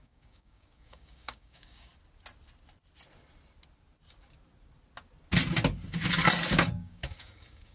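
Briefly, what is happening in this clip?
Handling noises of a Parkside 12 V cordless jigsaw and small parts on a workbench: scattered clicks, knocks and rattles as they are picked up, turned over and set down.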